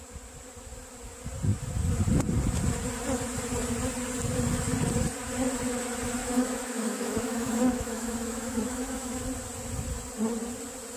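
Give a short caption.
Dense, steady buzzing of a large cloud of honeybees in a robbing frenzy over combs of crystallized honey, with some low rumbling now and then.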